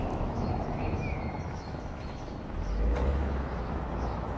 Berlin: Vermessungspunkt Friedel- / Pflügerstraße - Klangvermessung Kreuzkölln ::: 24.05.2011 ::: 10:37